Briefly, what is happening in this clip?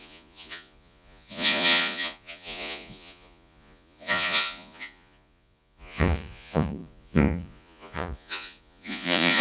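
Dry alder cones rattling and clattering into a large stainless steel stockpot, poured in several separate bursts.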